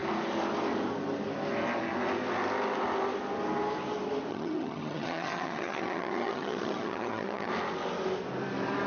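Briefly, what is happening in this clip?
Race cars passing at speed one after another, engines revving up and down through the gears, each note rising and falling in pitch as a car goes by.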